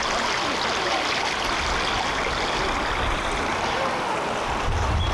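Steady rushing of a small creek's flowing water, with a brief low rumble near the end.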